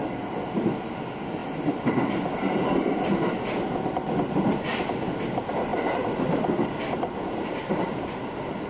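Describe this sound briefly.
JR East 701 series electric train running at speed, heard from inside the car: a continuous rumble of wheels on rails, with scattered clicks over the rail joints.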